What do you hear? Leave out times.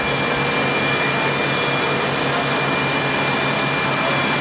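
Steady, loud drone of a fire truck's engine running, with a constant high whine over an even rush of noise.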